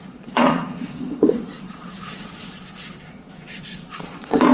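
Felt-tip marker scratching on an aluminium intake manifold end casting while the casting is handled, with light knocks and scrapes of the metal parts: a sharp knock about half a second in, a smaller one a second later, and a louder clatter near the end.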